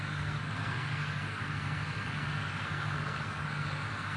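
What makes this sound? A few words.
hum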